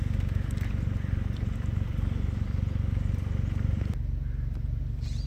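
Vehicle engine and road rumble heard from inside the cabin while driving slowly, a steady low drone. About three-quarters of the way in the lighter hiss above it cuts off suddenly, leaving only the low hum.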